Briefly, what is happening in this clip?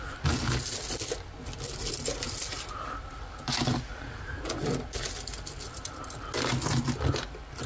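Costume jewelry (metal chains, strands of silver-tone beads and bangles) clinking and rattling as fingers sort through a tangled pile, in irregular light clicks with a few louder ones.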